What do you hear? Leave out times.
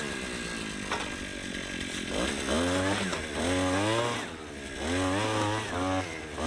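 Gas-powered earth auger's small engine running as the bit bores into soil, revving up and falling back again and again with the throttle.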